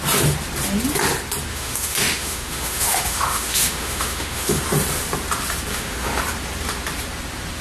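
Cardboard box being handled and opened: short scraping and rustling of cardboard flaps and tape, with a few creaks. The noises come in quick bursts, mostly in the first half, then ease off.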